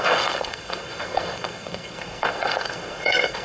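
Damp potting mix being spooned from a stainless steel bowl into a plastic seedling cell pack: a soft scraping rustle near the start, then a faint tap and a short metallic clink near the end as the spoon is set down in the bowl.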